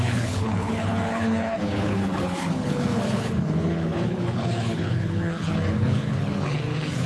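Several race car engines running hard as a pack of cars passes close by, their notes rising and falling over one another.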